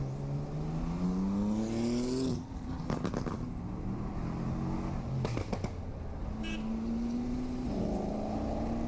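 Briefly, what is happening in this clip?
Sports car engines accelerating on the road ahead of a moving motorcycle, mixed with the motorcycle's own engine and wind rush.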